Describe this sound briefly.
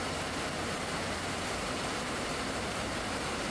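Heavy downpour: a loud, steady hiss of rain falling on a wet street and pavement.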